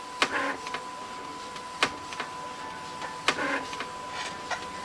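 Epson inkjet printer printing a page: sharp clicks about every second and a half, each followed by a short burst of mechanical noise, over a steady high tone.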